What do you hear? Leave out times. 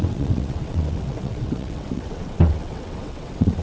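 Rain drumming steadily on a car roof.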